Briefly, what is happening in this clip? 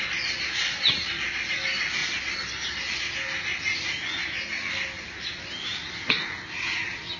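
Many birds chirping together in a steady, dense chorus.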